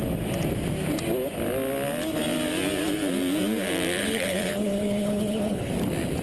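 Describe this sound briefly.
Motocross bike engine at race pace, heard from a helmet-mounted camera, its pitch rising and falling over and over as the rider opens and closes the throttle and shifts through corners and straights.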